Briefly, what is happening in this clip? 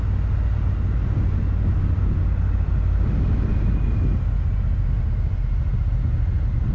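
Motorcycle riding at a steady cruise: an even, low engine drone mixed with wind noise on the bike-mounted microphone, with no revving or gear-change surges.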